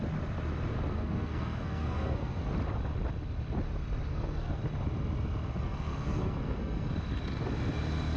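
A moving open vehicle's engine running steadily, with wind rushing over the microphone as it drives along.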